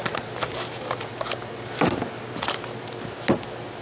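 Gas airsoft pistol fitted with a silencer firing: two sharp pops about a second and a half apart, with a few light clicks of handling between.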